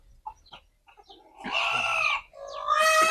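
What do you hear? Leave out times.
Sultan rooster squawking in alarm as it is caught by hand: a short call.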